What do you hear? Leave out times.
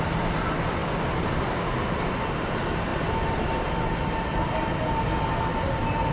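Steady vehicle rumble of urban traffic, even in level throughout, with a faint thin steady whine running over it.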